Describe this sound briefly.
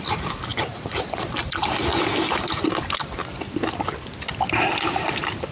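Close-up eating of rice and spicy pork belly by hand: chewing with many short, wet mouth clicks and smacks throughout.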